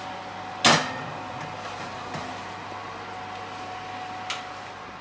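A metal roasting tin knocks sharply onto the wire oven rack about a second in, then the steady hum of the preheated fan oven, with a faint click near the end.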